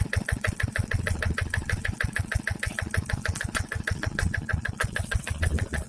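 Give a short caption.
Single-cylinder diesel engine of a two-wheel hand tractor, just started.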